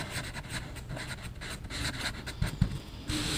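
Blue felt-tip marker writing on paper: a run of faint, quick pen strokes as a word is written out.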